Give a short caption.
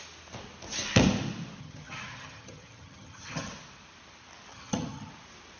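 A series of thuds and slaps as a body and hands hit the mats during aikido throws, breakfalls and a pin.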